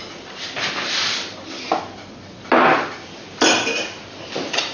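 A spoon knocking and scraping against a glass mixing bowl as mascarpone is spooned into the cream: a few separate clinks and knocks, the loudest about two and a half seconds in.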